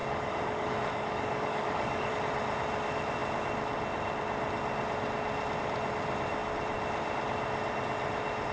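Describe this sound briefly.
Steady hiss and hum with two held tones while an 0-6-0 saddle tank steam locomotive is slowly turned on a turntable.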